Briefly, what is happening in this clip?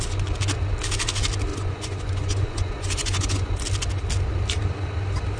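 Kitchen knife chopping chives on a cutting board: quick runs of light taps and scrapes from the blade, over a steady low hum.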